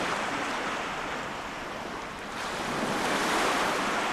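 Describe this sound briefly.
Small waves breaking and washing over a seaweed-strewn shore.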